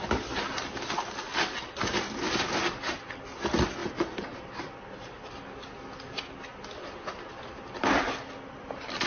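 Segmented plastic cable chains clicking and rattling as they are handled and pressed into a foam insert, with light rustling. One sharp knock about eight seconds in is the loudest sound.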